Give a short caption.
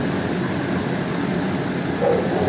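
Steady hum of building ventilation.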